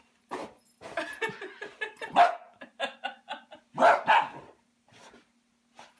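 Welsh Terrier barking in play: a run of short barks, the loudest one about two seconds in and a close pair about three and a half seconds in, then it falls quiet.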